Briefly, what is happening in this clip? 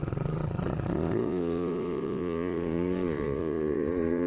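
Suzuki Raider 150's single-cylinder four-stroke engine, breathing through a Koso EVO 30 mm flat-slide carburettor, under way.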